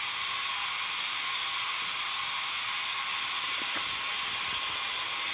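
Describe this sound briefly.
Steady hiss of steam escaping from Rogers-built steam locomotive No. 3 standing under steam.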